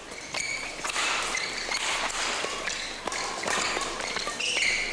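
Badminton doubles rally: the shuttlecock is struck back and forth by rackets in a series of sharp taps, with short squeaks of players' shoes on the court mat over the hum of a crowded hall.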